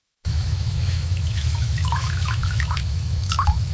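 After a brief silence, light water drips and small splashes as a wire mesh minnow trap is handled in shallow pond water, over a low steady rumble.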